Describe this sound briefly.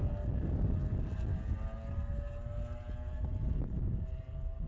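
Cars' engines accelerating along the circuit, rising in pitch again and again as they pull through the gears, several cars in turn, under heavy wind buffeting on the microphone.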